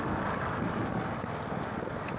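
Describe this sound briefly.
Trial motorcycle engines running at low speed on a rough off-road descent.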